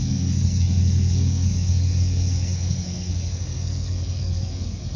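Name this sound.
hum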